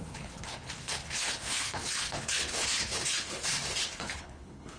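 Large sheet of pattern paper rustling and scraping against the tabletop as it is folded and handled, in a string of irregular rustles that die away near the end.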